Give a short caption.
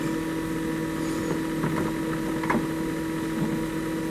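Steady electrical hum of a running egg incubator.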